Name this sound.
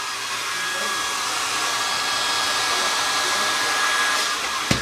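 rushing air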